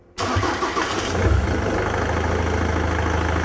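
Ford Mondeo 2.0 TDCi common-rail diesel engine starting suddenly a little under half a second in, then settling into a steady idle. It is running with an intake hose pulled off, a severe air leak ahead of the air mass meter.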